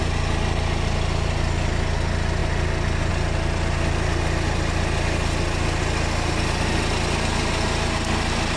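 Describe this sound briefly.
The 2021 Toyota GR Supra's 2.0-litre turbocharged four-cylinder idling steadily, a low even hum.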